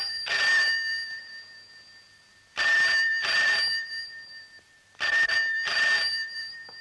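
Desk telephone's bell ringing for an incoming call, in double rings: two short rings repeating about every two and a half seconds.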